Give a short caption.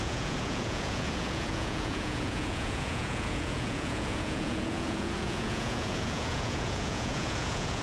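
Car engine revving up and dropping back several times as the car is driven hard on a track, under heavy rushing wind noise.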